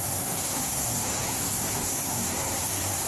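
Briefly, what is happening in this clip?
Air hiss of a gravity-feed paint spray gun over the steady hum of spray-booth ventilation fans.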